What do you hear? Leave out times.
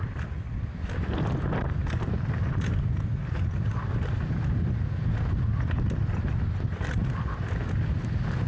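Wind buffeting the microphone during a fast descent on an electric mountain bike, with the bike rattling and knocking over rough ground the whole way.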